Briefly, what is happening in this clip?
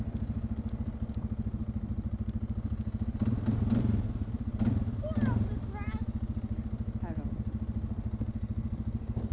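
An ATV engine running hard as it is ridden over snow, its pitch rising and falling as the throttle is worked.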